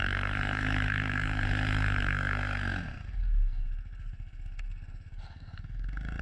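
Off-road vehicle engine revving hard with a high whine for about three seconds. The throttle then shuts abruptly and the engine falls to low, pulsing revs, picking up a little near the end.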